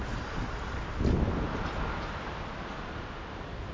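Gusty wind on the microphone, a steady rough rushing noise.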